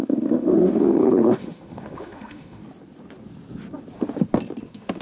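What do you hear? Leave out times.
Spinning reel clicking in short rapid runs while a lure snagged on the bottom is pulled against.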